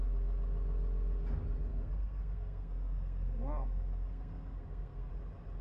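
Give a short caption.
Excavator diesel engine running, heard from inside the cab.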